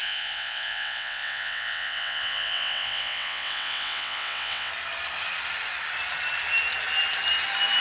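Diesel prime mover sound from a TCS WOWSound decoder in a model locomotive, played through its small onboard speaker, revving up after the throttle is opened quickly to a high speed step. Several tones glide slowly upward as it runs, and the sound grows louder near the end. In traditional throttle mode the engine notch follows the speed step with almost no momentum, so the engine sound climbs straight toward a high notch.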